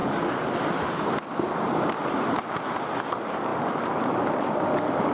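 Ice hockey play: skate blades scraping across the ice with several sharp clacks of sticks on the puck, the loudest about one and a half seconds in.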